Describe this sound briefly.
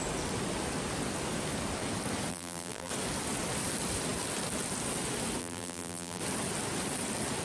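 Steady rushing of a flowing stream, with a few sharp clicks over it.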